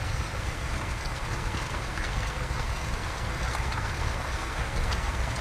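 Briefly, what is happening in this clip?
Steady trickling of water in a small turtle pond, with a low hum underneath and faint scattered ticks.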